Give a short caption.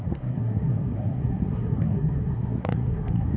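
Airbus A321 cabin noise on descent: a loud, steady drone of engines and airflow with several humming tones.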